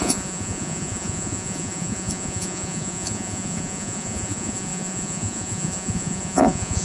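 Steady high-pitched cricket chirring over a low steady hum, broken about two-thirds of the way in by one sharp click as a folding hex key meets the rifle bolt to lock the igniter tip.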